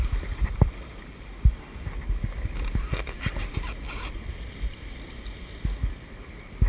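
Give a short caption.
Water rushing along the hulls of a Hobie Wave catamaran under sail, with about a dozen irregular low thumps.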